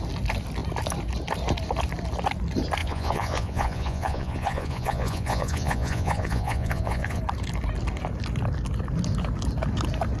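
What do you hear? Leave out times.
Dog biting, chewing and tearing at a raw whole chicken carcass.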